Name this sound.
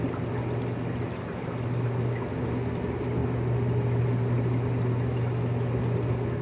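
hum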